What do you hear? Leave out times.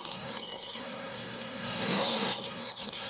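A one-inch drill bit cutting into stainless steel in a metal lathe, with liquid coolant: a steady high-pitched squeal from the cut that breaks off and comes back several times.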